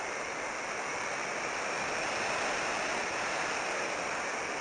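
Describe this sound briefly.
A loud, steady rushing noise.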